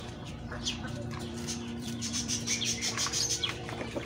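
A feeding poultry flock: many rapid, high peeps from ducklings with occasional low hen clucks, over a faint steady hum.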